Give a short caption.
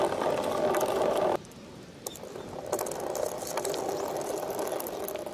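Small plastic balls rolling down plastic rain gutters: a steady rolling rumble with many clicks and knocks as the balls hit each other and the gutter joints. The sound stops and changes abruptly a few times.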